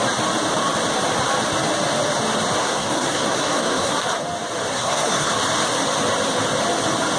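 Steady rush of a waterfall pouring into a rock pool, with one short sharp sound about halfway through.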